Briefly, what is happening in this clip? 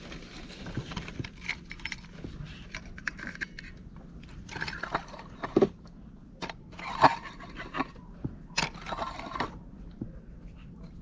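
Fishing tackle being handled in a boat: irregular rustling, scraping and clicking.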